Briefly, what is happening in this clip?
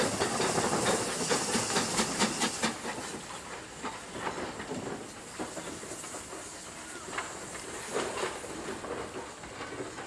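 WD Austerity 0-6-0ST saddle-tank steam locomotive working a train past.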